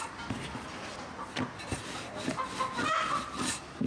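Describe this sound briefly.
Chickens calling a few times.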